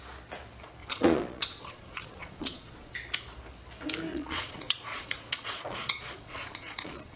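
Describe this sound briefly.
Close-up mouth sounds of someone chewing braised pork belly, with wooden chopsticks clicking and scraping against a ceramic bowl. The clicks are short, sharp and irregular, scattered all through.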